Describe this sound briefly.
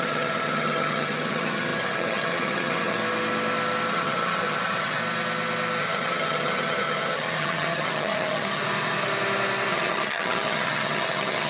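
Large mobile crane's diesel engine running steadily.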